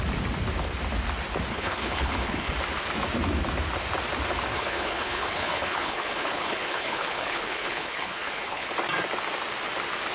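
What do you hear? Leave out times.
Steady rain.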